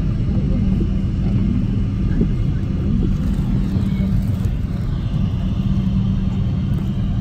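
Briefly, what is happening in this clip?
Steady cabin hum inside a Boeing 777-200 airliner: air-handling noise with a constant low drone.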